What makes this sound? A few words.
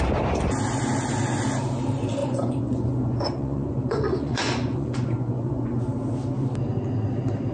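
street traffic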